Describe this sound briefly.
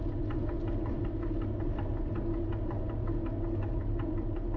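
Steady engine and road hum of a vehicle driving at an even pace, with a fast, faint ticking.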